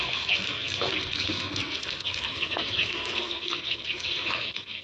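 A few soft, irregular footfalls of flat shoes on stone slabs and gravel, over steady background birdsong chirping.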